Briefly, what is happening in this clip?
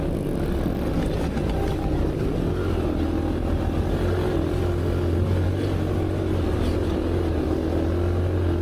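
Aveta Ranger Max cub-style motorcycle engine running steadily under load while being ridden, its note wavering a little with the throttle.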